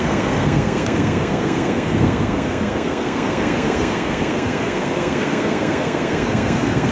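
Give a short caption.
Wind buffeting the microphone over the steady wash of the sea.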